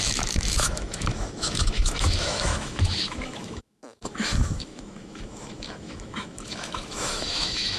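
Irregular scrapes and knocks of a fly rod and line being handled close to the microphone. The sound cuts out completely for a moment about halfway, then goes on quieter with only a few scattered ticks.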